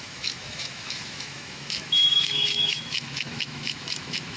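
Knife scraping the scales off a common carp on a wooden chopping stump, in quick repeated strokes about three a second. A brief high beep, the loudest sound, comes about two seconds in, over a steady traffic rumble.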